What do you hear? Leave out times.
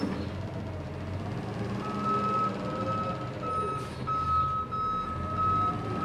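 Garbage truck's engine running and revving up and down repeatedly, with its reversing alarm beeping in two runs.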